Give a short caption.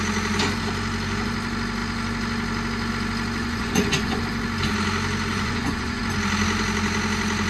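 Caterpillar 420D backhoe loader's diesel engine running steadily while the backhoe arm and bucket are worked, with a few short knocks along the way.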